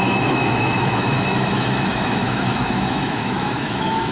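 New York City Subway R142 train pulling away from the station and receding down the track, its running noise slowly fading, with a steady high-pitched whine held through it.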